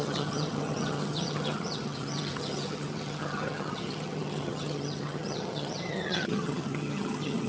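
Small birds chirping in quick runs of short, high, falling notes over a steady low background hum. The hum grows louder near the end.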